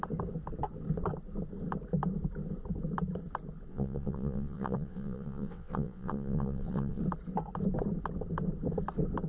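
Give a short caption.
Water splashing and lapping against a moving stand-up paddleboard, a constant irregular patter of small splashes, with wind rumbling on the microphone.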